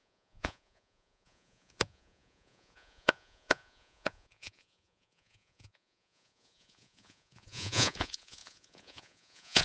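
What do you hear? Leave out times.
Wood being chopped.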